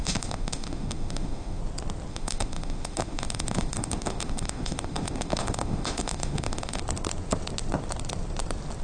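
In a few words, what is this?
campfire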